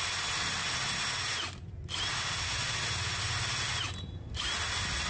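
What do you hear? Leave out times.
Milwaukee M18 Fuel 2861-20 cordless impact wrench running free with no load in its highest speed mode (mode 3), a steady high whine.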